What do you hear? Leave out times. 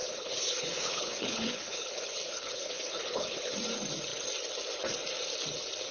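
Onions, green chillies and tomatoes sizzling steadily in hot oil in an aluminium pressure cooker, stirred with a steel ladle that clinks against the pot a few times.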